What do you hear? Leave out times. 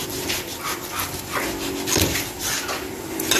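Kitchen knife slicing through tomatoes and knocking on a plastic cutting board.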